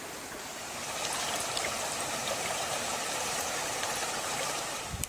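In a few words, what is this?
stream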